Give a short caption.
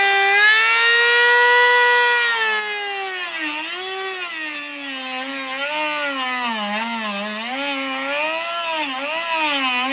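Corded Dremel rotary tool with a cut-off wheel grinding into a disc padlock.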